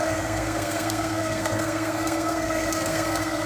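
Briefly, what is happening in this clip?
Litter-Robot 3 automatic litter box's motor turning the globe in a self-cleaning cycle: a steady machine whine with a clear pitched hum.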